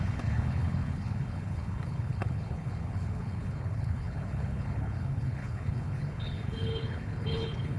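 Steady low outdoor rumble, with a few short high chirps near the end.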